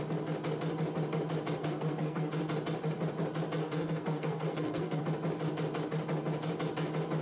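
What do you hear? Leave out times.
CNY E900 computerised embroidery machine stitching a design: the needle bar beats out a fast, even run of strokes over a steady motor hum as the hoop carriage moves the fabric.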